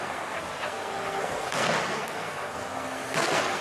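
Aerial fireworks shells bursting: two sharp bangs about a second and a half apart, each echoing away, over a steady background din.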